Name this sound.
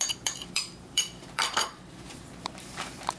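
spoon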